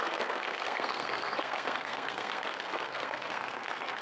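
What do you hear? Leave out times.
Crowd applauding.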